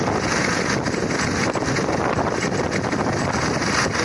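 Strong wind buffeting the microphone, with the fishing boat's engine running steadily underneath.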